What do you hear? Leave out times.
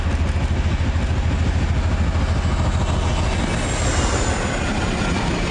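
Diesel locomotive engines working hard under power as trains approach and pass: a steady low engine drone under loud rushing noise.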